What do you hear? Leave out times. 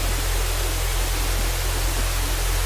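Loud, steady static hiss with a low electrical hum beneath it, unchanging throughout; no distinct sound stands out from it.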